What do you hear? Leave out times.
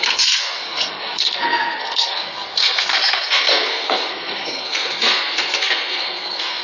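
Irregular clicks, knocks and light clatter as the plastic guide barrier and metal fittings of a rotary bottle filling machine are handled and fitted by hand.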